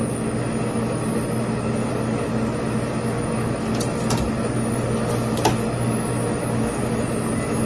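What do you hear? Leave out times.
Steady low hum and rush of commercial kitchen equipment running.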